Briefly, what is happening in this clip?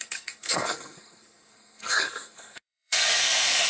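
A few brief, separate noises.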